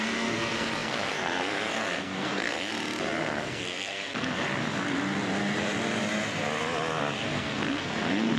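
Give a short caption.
Several motocross dirt bike engines revving up and falling back as the bikes ride past, overlapping one another.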